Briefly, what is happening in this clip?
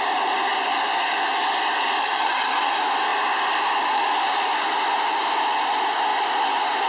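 Snecma M53 turbofan of a Mirage 2000D starting up: a loud, steady rushing whine.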